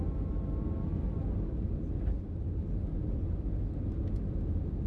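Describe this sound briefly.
Cabin noise of an Airbus A319 in its climb just after takeoff: a steady, deep rumble of the jet engines and rushing air, heard from a window seat beside the wing.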